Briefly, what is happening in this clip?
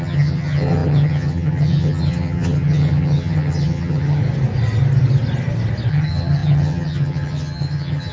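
Outdoor background with a steady low rumble and birds chirping here and there.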